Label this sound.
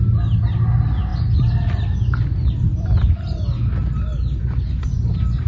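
chicken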